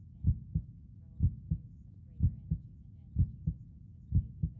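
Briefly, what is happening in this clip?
Heartbeat track.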